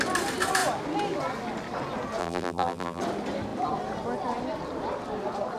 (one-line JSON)
{"title": "Le Bourg, Loubejac, France - Market, bells at 7 pm.", "date": "2022-08-18 18:58:00", "description": "Marché des producteurs, cloches de 19h00.\nTech Note : Sony PCM-M10 internal microphones.", "latitude": "44.59", "longitude": "1.09", "altitude": "269", "timezone": "Europe/Paris"}